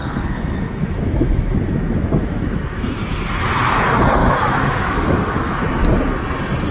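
Wind rumbling on the microphone of a bicycle-mounted camera, with a car passing from behind about halfway through, its road noise swelling and then fading.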